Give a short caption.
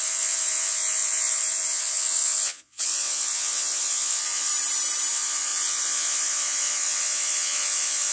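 Rotary tool spinning a small brass wire brush inside the slot of an old monkey wrench.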